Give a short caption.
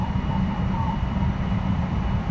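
Onboard running noise of a JR West 223 series 2000-subseries electric train travelling at steady speed: a continuous low rumble of wheels on rail, with a thin steady high whine and scattered faint squeaks.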